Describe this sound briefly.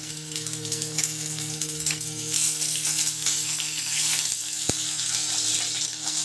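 Whole peeled boiled eggs frying in hot oil in a steel kadhai: a steady sizzle with frequent sharp pops and crackles as the eggs spit in the oil. A faint steady hum runs underneath.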